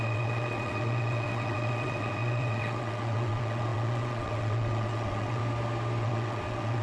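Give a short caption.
2Create metal powder-bed 3D printer running just after its print is started.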